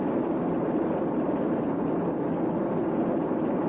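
Series Land Rover engine running with a steady, even rumble.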